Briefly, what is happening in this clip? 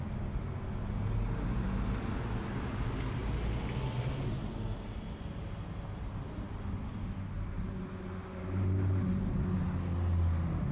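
City street traffic.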